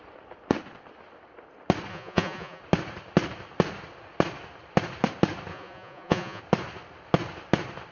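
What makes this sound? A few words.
fireworks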